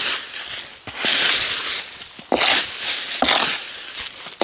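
Stiff brush sweeping soil and debris off a buried concrete grave slab, in separate rasping strokes about once a second.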